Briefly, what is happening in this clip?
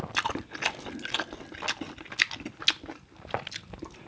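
Close-miked eating of creamy spicy instant noodles: wet chewing and mouth clicks throughout.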